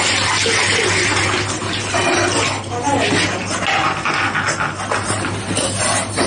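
Metal spatula stirring and scraping jaggery syrup cooking in a small aluminium kadai on a gas burner, with a steady bubbling hiss and occasional clinks of the spatula against the pan.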